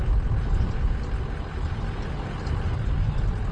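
Wind buffeting the microphone: a steady, uneven low rumble with no clear engine pitch.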